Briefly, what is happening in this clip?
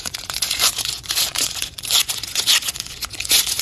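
Foil wrapper of a 2022 Upper Deck AEW trading-card pack being torn open and crinkled by hand.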